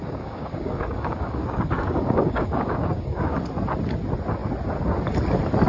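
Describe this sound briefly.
Wind buffeting the microphone in a steady rough rush, with the wash of small waves on the beach underneath.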